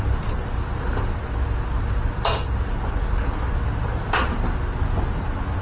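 Two sharp metallic clicks, about two seconds apart, from hand work on metal parts at a lawn tractor's jacked-up wheel, over a low steady hum.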